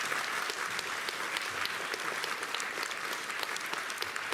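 Audience applauding steadily: many hands clapping at once at the end of a talk.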